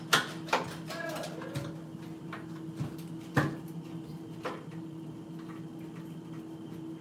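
About half a dozen scattered clicks and knocks of a hand screwdriver working the screws of a microwave's metal casing, over a steady low hum.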